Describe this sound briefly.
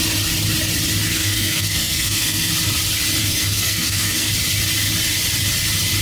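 Steady rushing hiss of air from a pressure test rig loading a glass balustrade panel, over a low hum.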